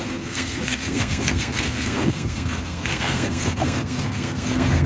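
Microfiber towel rubbing trim restorer into faded plastic bumper trim in repeated back-and-forth strokes.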